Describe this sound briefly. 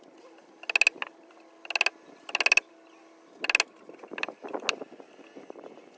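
A chisel struck repeatedly with a mallet, cutting notches into a wooden 4x4 post.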